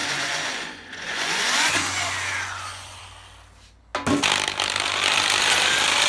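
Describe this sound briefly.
Hand-held power drill boring into a small brass cap nut held in a vise, in four bursts with the motor's whine rising and falling, the last the longest and loudest.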